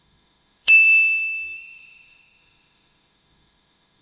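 A single bell-like chime, struck once about a second in, with one clear high ring that fades out over about two seconds.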